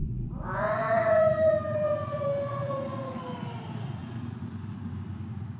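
A siren wails once, rising quickly about half a second in and then slowly falling away over the next few seconds, over a low steady rumble.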